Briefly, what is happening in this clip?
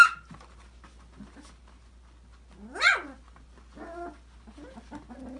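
Five-week-old Australian labradoodle puppies at play.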